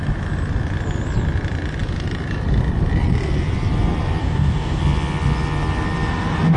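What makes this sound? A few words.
motorcycle engine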